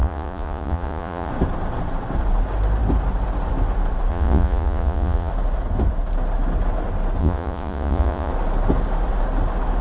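Rain falling on a car's roof and windows, heard from inside the moving car over a low steady road rumble, with irregular low knocks about once a second.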